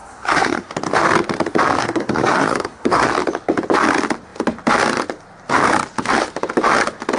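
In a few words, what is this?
footsteps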